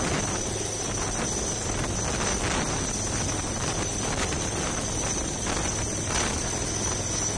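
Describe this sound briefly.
HAL Dhruv military helicopter landing close by: a steady high turbine whine over a low rotor beat, with gusts of rotor downwash buffeting the microphone.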